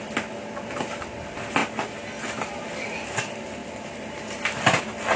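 Scissors snipping through a plastic parcel wrap, with the plastic crinkling: a handful of scattered sharp snips and crackles over a faint steady hum.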